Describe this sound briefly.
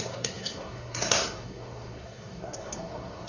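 Metal utensil clinking and scraping against a metal baking pan: scattered light clinks.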